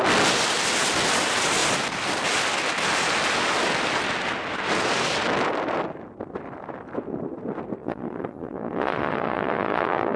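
Wind rushing on the microphone in a moving car: a loud, steady rush that drops away about halfway through, flutters unevenly, and builds again a few seconds later.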